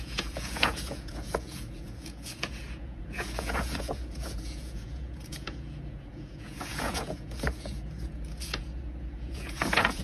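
Paper pages of a coloring book being turned and handled: a few short rustles, the loudest near the end, over a faint steady hum.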